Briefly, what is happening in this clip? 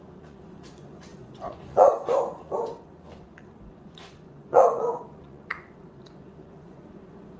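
A dog barking in short bursts of one to three barks.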